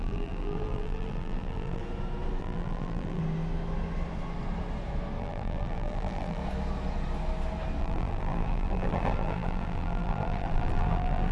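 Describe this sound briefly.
Seibu 6000 series electric train heard from inside the carriage while accelerating. The Mitsubishi SiC inverter-driven traction motors give a whine that climbs steadily in pitch over the rumble of the wheels, with a few sharp rail-joint clicks.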